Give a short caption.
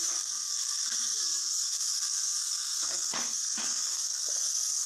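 Ghee tadka of fried onion and chilli sizzling steadily in a metal pot as cooked mustard greens (sarson ka saag) are stirred into it with a wooden spoon. The spoon knocks and scrapes against the pot a few times.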